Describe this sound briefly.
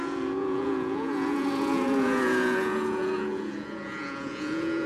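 Several mini sprint cars racing on a dirt oval, their engines running hard together at high revs. The pitches overlap and rise and fall as the cars pass and go through the turns.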